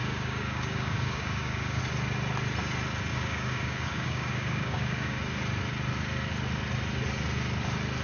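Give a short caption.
A small engine runs steadily with an even, low hum.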